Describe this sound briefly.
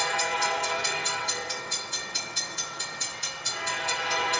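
Railroad crossing bell dinging in a steady, rapid beat as the gates come down, while the horn of an approaching EMD SD60F freight locomotive sounds in two long blasts.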